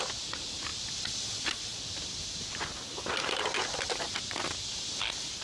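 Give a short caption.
Rustling of a cot's carry bag and a scatter of light clicks and clinks as shock-corded aluminium leg pole sections are taken out and fitted together.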